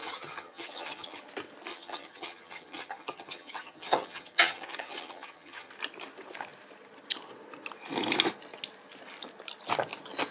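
Close-miked eating sounds: chewing, with small clicks of metal chopsticks against bowls and plates. There are a couple of sharper clicks about three and a half seconds in and a brief louder rustle about seven and a half seconds in.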